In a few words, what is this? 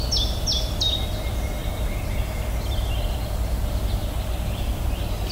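songbird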